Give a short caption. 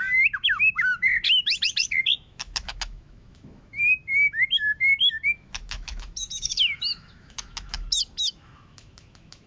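White-rumped shama (chòe lửa) singing in loud bursts of varied whistled phrases. The phrases run between short pauses and include rapid runs of repeated notes, with sharp clicks between them.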